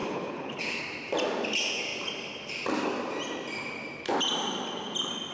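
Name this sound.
tennis ball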